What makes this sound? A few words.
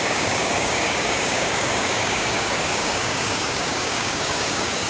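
water cascade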